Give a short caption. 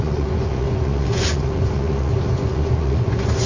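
Cabin sound of a NABI 40-SFW transit bus heard from near the back, its Caterpillar C13 ACERT six-cylinder diesel engine running with a heavy low rumble and a constant whine.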